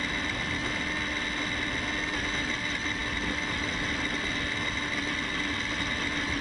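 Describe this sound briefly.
Electric RC car's motor and gear drive whining steadily as it drives, over a rough rumble from the wheels.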